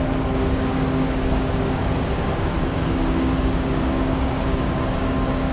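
Steady roar of a large waterfall: a dense, even rushing of falling water, strongest in the low range. A steady low tone runs beneath it.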